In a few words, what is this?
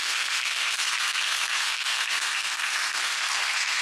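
audience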